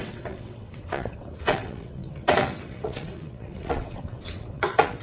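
Silicone spatula scraping and knocking against a metal roasting tin while chicken wings and vegetables are stirred in it: a scattering of short, irregular scrapes and knocks.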